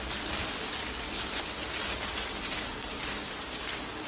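Onions, potatoes, peanuts and green peas frying in hot oil in a steel kadhai: a steady sizzle with a few light crackles.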